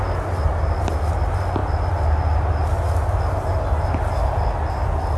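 An insect chirping steadily: a high, even pulse repeated about four times a second, over a low rumble, with one sharp click about half a second in.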